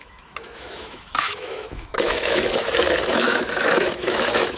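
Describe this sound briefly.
A hand tool scraping wet render across a wall in uneven strokes.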